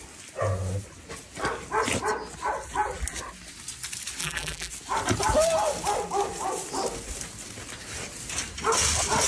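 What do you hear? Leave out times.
Shelter dogs barking in repeated bursts of short barks.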